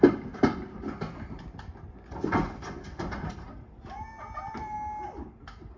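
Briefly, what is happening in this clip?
Clunks, knocks and rattles of an electric pallet jack moving a wooden-crated bandsaw mill over a box truck's floor and lift gate.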